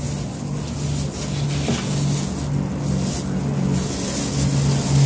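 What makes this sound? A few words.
engine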